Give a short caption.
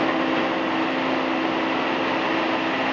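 Hurricane stand-on leaf blower running, its engine and fan making a loud, steady roar with a few humming tones that shift in pitch.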